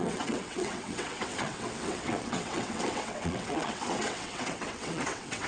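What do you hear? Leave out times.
Clear plastic packing bags rustling and crinkling as they are handled.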